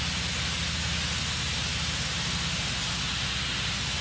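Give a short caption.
Tennant T20 ride-on floor scrubber running steadily, its engine humming under the hiss of its vacuum, sucking up the dirt, blasting media and water left on the concrete.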